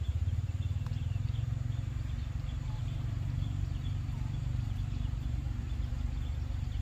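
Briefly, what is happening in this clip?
Outdoor ambience.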